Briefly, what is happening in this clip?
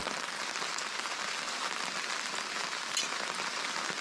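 Steady rain falling on a tarp overhead, with a few short, sharp knocks scattered through.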